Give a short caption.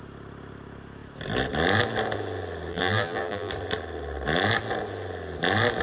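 Vauxhall Corsa VXR's 1.6-litre turbocharged four-cylinder idling.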